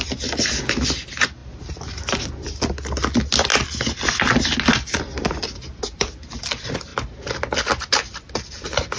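Photocards being handled and slid into clear plastic binder pockets: irregular crinkling and rustling of the plastic page with light clicks and taps. It breaks off abruptly into silence shortly before the end.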